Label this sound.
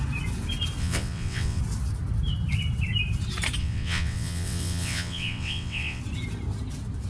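bird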